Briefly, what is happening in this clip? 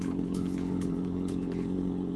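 Kawasaki Z750's inline-four engine idling steadily through an aftermarket stainless-steel slip-on exhaust and link pipe.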